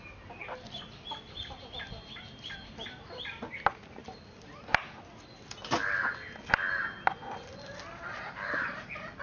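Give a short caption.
Chickens clucking in a few short runs of repeated calls, with scattered sharp clicks between them.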